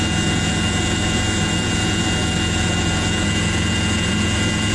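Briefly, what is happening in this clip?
Steady drone of the aircraft carrying the aerial camera: a low hum with several high, fixed whining tones over an even hiss, unchanging in pitch.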